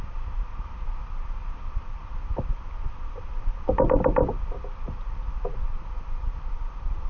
another contact mic recording of moaning tree...my kid said it sounds like a bear
7 March 2019, 16:20